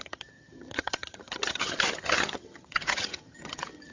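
Thin plastic packaging bag crinkling in irregular crackly bursts as it is handled.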